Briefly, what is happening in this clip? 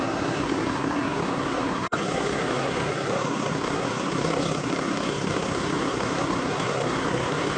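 Walk-behind rear-tine garden tiller's small engine running steadily under load as the tines chew through thick grass sod.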